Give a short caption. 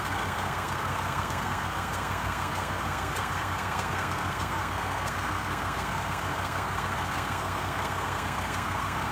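Heavy diesel truck engine idling steadily, with an even low hum and a fast, regular pulse.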